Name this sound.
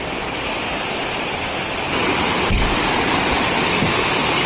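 stream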